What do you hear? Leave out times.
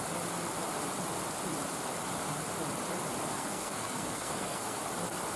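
Steady, even rushing noise with faint, distant voices murmuring underneath.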